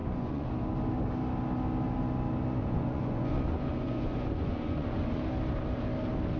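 Outboard motor on a small boat running steadily at speed, an even engine drone with no change in pitch, over the rush of water from the wake.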